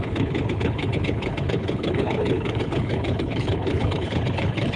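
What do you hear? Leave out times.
Small fishing boat's engine running steadily.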